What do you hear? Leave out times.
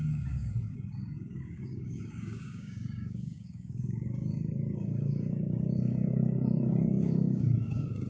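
Motorcycles, scooters and a car driving across a railway level crossing, their engines growing louder as they pass close.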